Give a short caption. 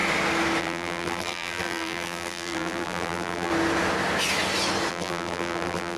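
Rail-mounted tree-trimming machine at work: its engine runs steadily with a low hum, a higher humming tone keeps starting and stopping, and short crackles come now and then as the boom saw cuts into branches.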